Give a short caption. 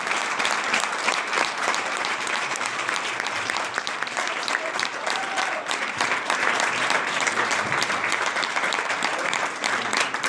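Congregation applauding: many hands clapping in a dense, steady patter.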